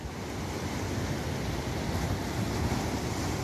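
Wind buffeting the microphone over the steady wash of sea waves, a continuous rushing noise with a heavy, uneven low rumble.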